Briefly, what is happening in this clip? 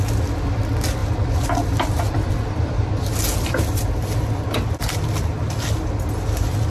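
Plastic cling film crinkling and crackling as it is wrapped around a folded nori sushi and squeezed by gloved hands, with scattered sharp crinkles.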